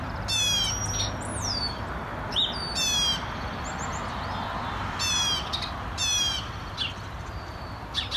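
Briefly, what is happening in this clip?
Birds calling in the early morning.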